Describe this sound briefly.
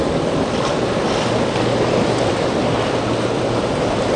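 Steady wind noise on the microphone and churning surf, with the Mercury 350 outboard of a passing bowrider running underneath as it crosses choppy water.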